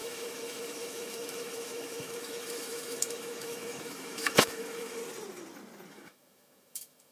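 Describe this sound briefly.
Electric 35mm film rewinder's motor running with a steady hum.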